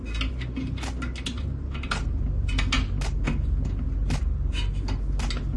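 Irregular light metallic clicks and ticks as bent-wire fan clips are handled and hooked onto a tower CPU cooler's fan and aluminium heatsink fins, over a low steady hum.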